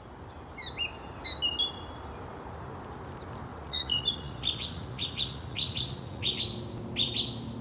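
Small birds chirping outdoors: short falling notes early on, then a quick run of sharp chirps about four and a half to six and a half seconds in. Under them runs a steady high-pitched drone of insects.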